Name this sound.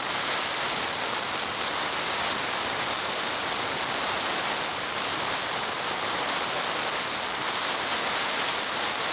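rain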